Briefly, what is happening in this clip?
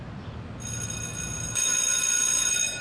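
An electric school bell rings with a steady, high, many-toned ring.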